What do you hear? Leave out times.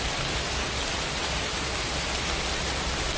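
Steady heavy rain, an even hiss with a low rumble underneath that comes and goes.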